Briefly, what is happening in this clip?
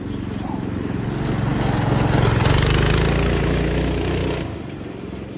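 Predator 212 single-cylinder four-stroke engine on a go-kart running at high revs with its governor bypassed by a zip tie.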